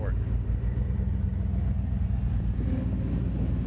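Classic car engines running at low revs, a steady low engine note, as a 1968 Camaro Rally Sport convertible cruises slowly past.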